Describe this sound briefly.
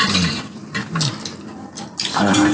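Metal chopsticks and spoons clinking and scraping against stainless steel bowls of spicy noodle soup, with eating noises in between.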